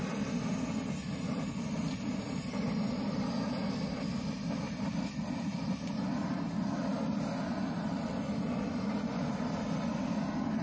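Long-wand searing torch burning steadily, its flame held on a steak to sear the crust: an unbroken rushing flame noise.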